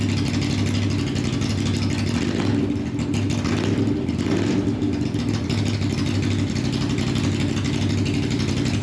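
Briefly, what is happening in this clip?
A 2021 Moto Guzzi V7's air-cooled 853 cc transverse V-twin running with its muffler removed, exhaust open at the header pipe.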